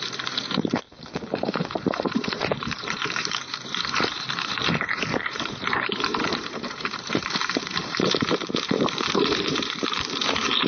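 Irregular underwater crackling and clicking picked up by a submerged camera. It drops out briefly about a second in.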